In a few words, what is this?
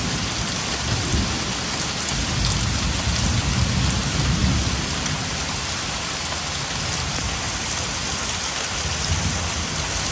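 thunderstorm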